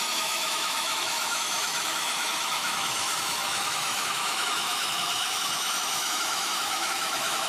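Railroad turntable drive running steadily as it rotates a Durango & Silverton narrow-gauge steam locomotive and tender, a constant mechanical running noise with a fast flutter.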